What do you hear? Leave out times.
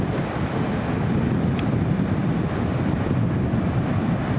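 Surf breaking and washing onto a sandy beach, a steady rush mixed with wind buffeting the microphone.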